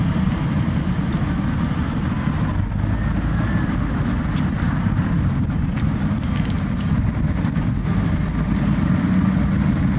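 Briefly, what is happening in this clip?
Steady road traffic and vehicle engine noise with a heavy low rumble.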